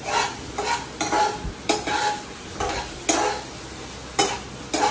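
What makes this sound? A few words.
frying pan stirring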